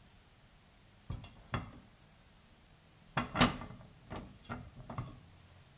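Whole raw potatoes set one at a time into an empty stainless steel saucepan, giving a scattered series of soft knocks against the pan and each other. The loudest knock comes a little past halfway through.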